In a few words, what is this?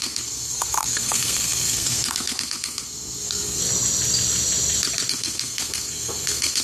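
clicking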